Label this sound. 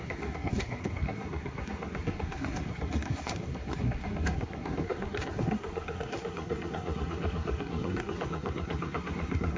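engine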